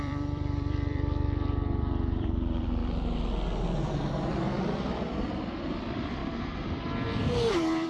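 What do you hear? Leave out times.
Superstock race motorcycles at full speed, passing one after another.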